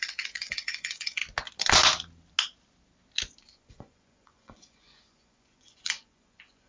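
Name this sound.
toy crushing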